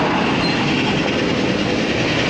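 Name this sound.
vehicle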